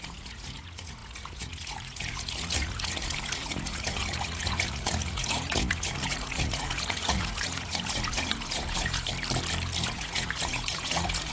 Srem, Andrews house, rumbling drainpipe during storm
Srem, Poland